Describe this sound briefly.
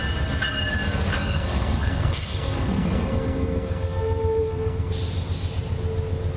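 Amtrak GE Genesis P42DC diesel locomotive and its passenger train arriving and rolling past at close range, with a steady deep engine rumble.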